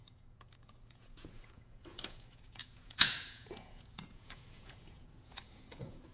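Small metal parts clicking and tapping irregularly as lunchbox locker pieces are worked into a differential carrier, with one sharp metallic clank a little over three seconds in that rings on briefly.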